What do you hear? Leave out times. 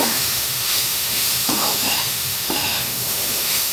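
Chopped vegetables sizzling in hot oil in a steel kadai while a spatula stirs them. The spatula scrapes against the pan in repeated, uneven strokes over a steady frying hiss, mixing in freshly added chilli powder and garam masala.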